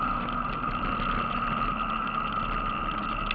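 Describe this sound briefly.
Mountain bike rolling on asphalt, heard through a bike-mounted action camera.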